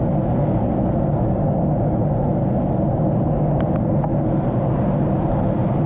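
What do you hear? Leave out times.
Steady, loud wind rush and road rumble on the microphone of a camera riding along on a moving bicycle, with a few faint scattered clicks.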